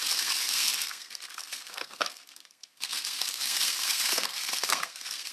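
Clear plastic bag holding a bundle of model-railway straight rail sections crinkling as it is handled, with a few light clicks of the track pieces. The rustling drops away briefly about two seconds in, then starts again.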